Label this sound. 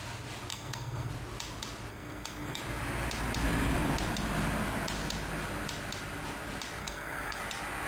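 toggle switch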